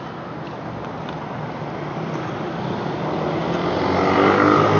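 Street traffic noise, with a motor vehicle's engine approaching and growing steadily louder over the last few seconds.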